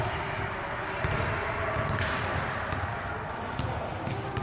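A ball bouncing on a hard court in a large indoor hall, with scattered sharp knocks.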